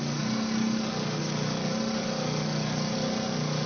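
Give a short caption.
Lortone TS-10 10-inch trim saw's water-cooled green crimped diamond blade cutting through soft lepidolite, a steady motor hum under a hissing cutting sound.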